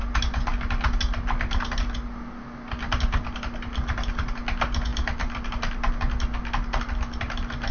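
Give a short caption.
Typing on a computer keyboard in quick runs of keystrokes.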